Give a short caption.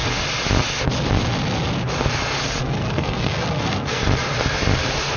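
Wind noise rushing over the microphone, mixed with irregular rustling that fits footsteps in dry fallen leaves.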